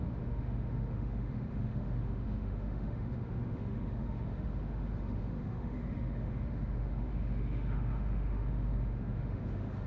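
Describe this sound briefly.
Steady low rumble of road traffic on a busy city street, with vehicles running and passing continuously.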